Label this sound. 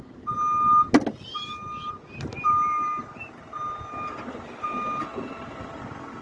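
reversing alarm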